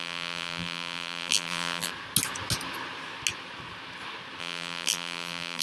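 A handful of sharp, irregularly spaced clicks from a computer keyboard and trackpad as code is entered, over faint room hiss.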